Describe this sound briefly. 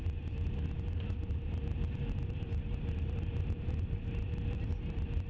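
Airbus A320 cabin noise on final approach: a loud, steady rumble of engines and rushing air with a steady engine whine.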